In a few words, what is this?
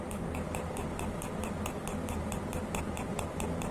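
pencil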